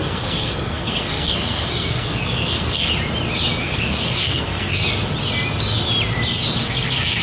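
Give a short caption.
Small birds chirping and calling.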